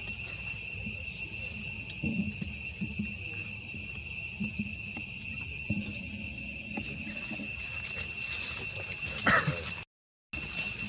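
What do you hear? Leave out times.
Steady high-pitched insect chorus droning without a break, over a low background rumble.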